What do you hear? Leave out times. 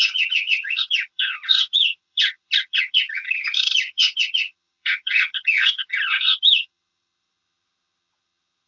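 Western purple martins singing: a rapid, chattering run of chirps and gurgling notes, broken by a few short pauses.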